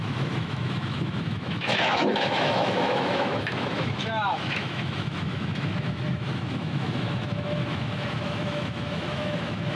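A boat's motor running steadily at low speed with a low rumble, louder for a couple of seconds about one and a half seconds in. A brief voice is heard near the middle.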